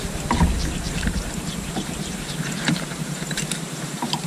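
Low wind rumble on the microphone for the first few seconds, with scattered faint clicks and taps from handling the catch and tackle in a small boat.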